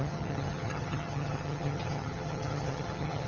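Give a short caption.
Garlic, onion and green chilli frying in oil in a stainless steel pot, giving a steady crackling sizzle over a continuous low hum.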